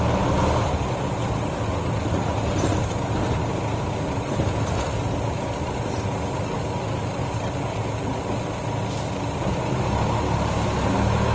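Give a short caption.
Diesel route bus running along the road, heard from inside the cabin. The engine note changes several times as it speeds up, shifts gear and eases off.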